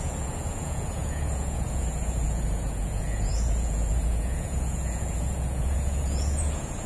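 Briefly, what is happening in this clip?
Steady forest background: a high, even insect drone with a few faint bird calls now and then.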